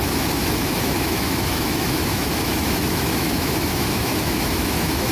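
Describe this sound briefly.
Wide waterfall in flood, muddy floodwater pouring over rock ledges: a loud, steady rushing of water.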